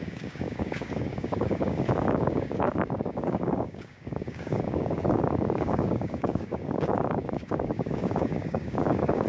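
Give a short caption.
Wind buffeting a handheld camera's microphone on a beach, rising and falling in uneven gusts.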